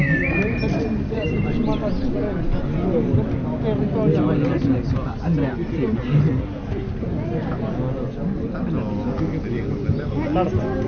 Perugia, Italia - guys chilling on the green grass
guys speaking, birds, traffic
[XY: smk-h8k -> fr2le]
21 May, ~17:00